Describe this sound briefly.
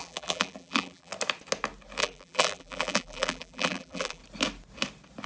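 Close-miked crunching as a dry, crumbly white dessert block is chewed.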